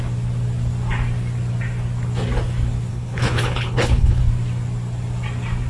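Short rustles and scrapes of a paper bag of parging mix being handled and set down after the dry mix is shaken into a plastic bucket, the loudest about four seconds in. A steady low hum runs underneath.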